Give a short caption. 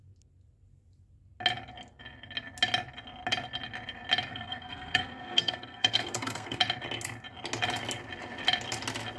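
Marbles rolling down a carved wooden serpentine marble-run slope: a continuous rolling sound with many rapid clicks as they knock against the wooden grooves and each other.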